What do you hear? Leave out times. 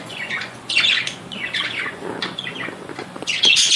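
A group of caged budgerigars chattering and warbling: a busy, irregular stream of chirps and harsher squawky calls that comes in clusters, over a faint low steady hum.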